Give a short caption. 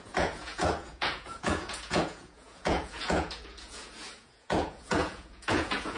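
Hammering on wood.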